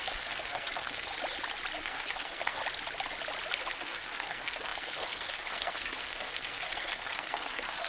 A small stream of water, recorded at Mont-Bélair, Quebec, Canada // recorded with zoom H4N